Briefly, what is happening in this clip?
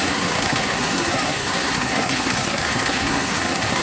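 Onan twin-cylinder engine in a garden tractor running steadily, fed by a Briggs pulse fuel pump that stands in for its failed carburetor-mounted pump.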